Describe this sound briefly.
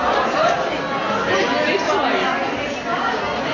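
Crowd chatter: many people talking at once, overlapping and unintelligible.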